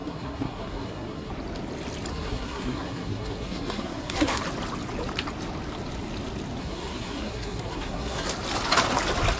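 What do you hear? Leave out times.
Wind buffeting the microphone over the wash of sea water against shore rocks, with a few sharp knocks.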